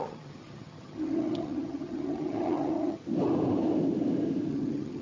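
A person's slow, audible breathing close to the microphone: one long breath of about two seconds, then a louder, noisier one of about two seconds.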